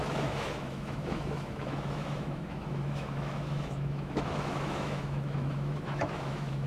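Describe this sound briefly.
A boat's motor running steadily with a low hum, under wind on the microphone and the wash of water around the hull. A few short knocks stand out.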